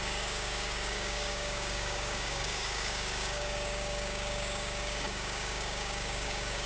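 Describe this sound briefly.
Mini tracked skid steer's engine idling steadily while the machine stands still.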